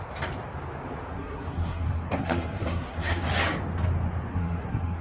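Handling noises from a cardboard box of baking soda being picked up and tipped over a plastic cup: a few short rustles and scrapes, the longest near the end, over a low steady hum.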